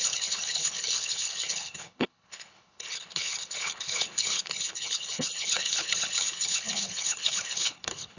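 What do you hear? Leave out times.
A wire whisk stirring a thick cocoa sauce in a metal pot, scraping and clinking against the pot's sides in quick, uneven strokes.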